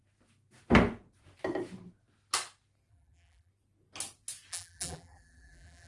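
Knocks and clatters of a steel two-handled pot being taken out of a kitchen cupboard and handled, with the cupboard door banging; about six separate hits, the loudest about a second in.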